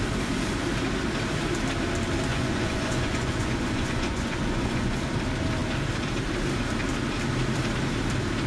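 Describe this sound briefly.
Car engine running and road noise heard from inside the cabin while driving slowly, the engine note drifting gently down in pitch.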